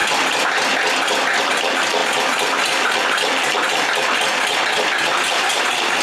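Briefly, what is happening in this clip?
Zetor 25 tractor's two-cylinder diesel engine running steadily, with an even, rapid diesel clatter.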